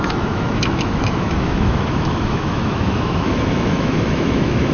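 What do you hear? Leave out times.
Steady rush of wind on the microphone mixed with flowing river water.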